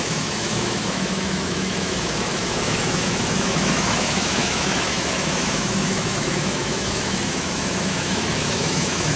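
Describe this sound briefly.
Engine-driven pressure washer running steadily, with an even hiss of high-pressure water spray over the engine hum.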